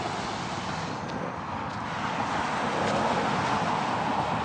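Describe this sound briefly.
A car passing by on the road.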